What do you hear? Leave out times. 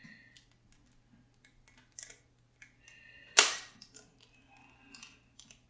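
Handling sounds from a plastic toy sonic screwdriver being twisted apart to get at its battery section.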